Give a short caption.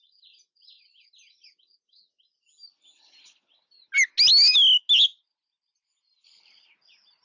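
Oriental magpie-robin calling, given as a female's breeding-season call that draws a male.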